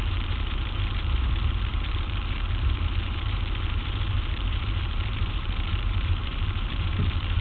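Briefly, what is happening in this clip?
Street traffic: a steady low rumble of vehicle engines idling and running, with no sharp events.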